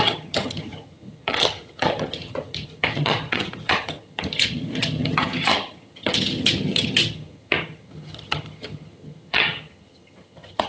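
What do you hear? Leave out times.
Domino tiles clattering and clicking against each other and the table.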